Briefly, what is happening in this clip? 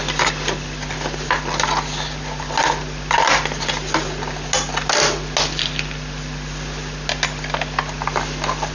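Irregular clicks and knocks of cassette-deck casing parts and panels being handled and fitted back together, with a few sharper clacks.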